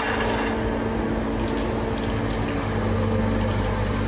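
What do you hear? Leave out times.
Building-site ambience: a steady machine hum over a low rumble.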